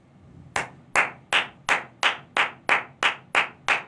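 One person clapping slowly and steadily, about ten claps at roughly three a second, starting under a second in.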